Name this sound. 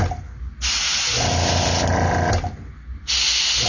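airbrush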